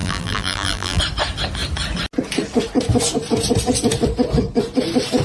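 A person laughing in quick, even pulses, about five or six a second, from about two seconds in. Before that comes a fast run of short crackly sounds that ends at an abrupt cut.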